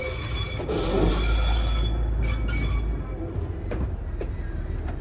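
Plasser & Theurer 08-16U multiple tie tamper in a rail yard: a steady low rumble with thin, steady high squeal-like tones over it, and a brief higher whine near the end.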